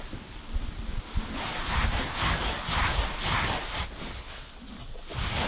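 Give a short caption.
A horse being brushed while she eats: a grooming brush rasps across the coat in repeated strokes.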